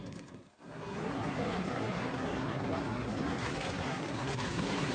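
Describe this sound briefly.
Wind rushing over the microphone held out of a moving train's doorway, over the running rumble of the LHB coaches on the track.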